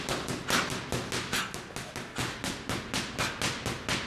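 Gloved punches landing on leather focus mitts: a fast, unbroken run of sharp slaps, about five a second.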